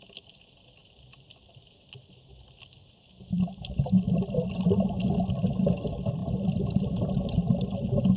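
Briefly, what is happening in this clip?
Underwater noise recorded with reef footage: a low rumbling and bubbling comes in two long stretches with a quieter gap between them, over a faint steady crackle and hiss.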